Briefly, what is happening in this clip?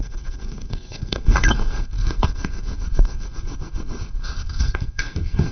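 Gloved hands wiping and handling leather-covered watch-box pieces with a microfibre cloth: irregular rubbing and scuffing with occasional light knocks on a wooden bench.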